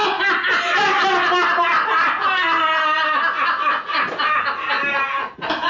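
Two men laughing loudly together. The laughter starts suddenly, runs for about five seconds and breaks into a few last chuckles near the end.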